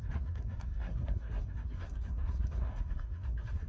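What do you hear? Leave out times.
A nursing mother dog panting steadily with her mouth open.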